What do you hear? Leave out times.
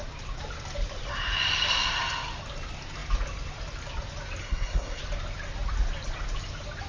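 A woman's deep breathing.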